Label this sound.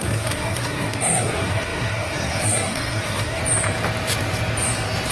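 chirping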